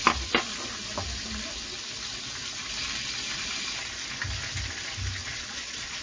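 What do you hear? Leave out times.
Chicken pieces frying in oil in a pot, a steady sizzle, with a few sharp clinks of a metal slotted spatula against the pot as the pieces are turned.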